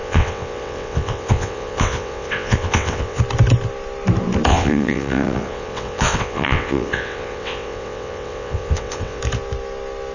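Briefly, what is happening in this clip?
Typing on a computer keyboard: irregular, quick key clicks in short runs, over a steady electrical hum.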